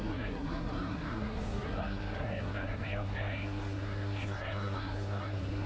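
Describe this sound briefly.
A jump plane's engines and propellers drone steadily, heard from inside the cabin, with unclear voices of the passengers over the noise.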